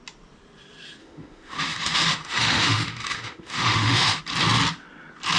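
A wooden sculpture base scraped and slid across a wooden workbench as it is turned, in a run of about five rough scrapes.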